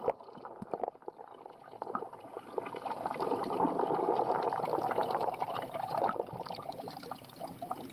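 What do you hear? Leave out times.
Water heard through a camera submerged just under the surface.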